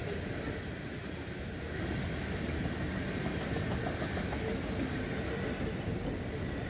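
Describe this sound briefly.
Freight train passing close by: the steady rolling rumble and clatter of steel wheels on the rails as tank cars, covered hoppers and autorack cars go by.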